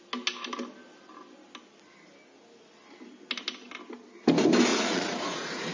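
A few light clicks and knocks, then near the end a sudden loud scraping rumble lasting over a second as the almirah's drawer is slid shut.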